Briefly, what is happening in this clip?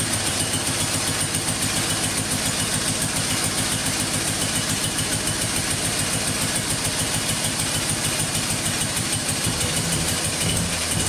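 1968 BMW R50's air-cooled flat-twin engine idling with an even beat.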